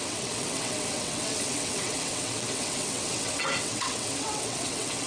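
Food sizzling on a teppanyaki (hibachi) griddle, a steady hiss, with two sharp metallic clinks of the chef's utensils on the griddle a little under three and a half seconds in.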